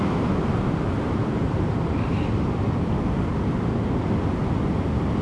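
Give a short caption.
Whitewater rapids rushing close by, a loud, steady noise without a break.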